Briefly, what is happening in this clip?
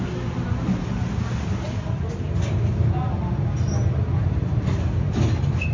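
Indoor shop ambience: a steady low hum, faint distant voices, and a few scattered clicks and knocks.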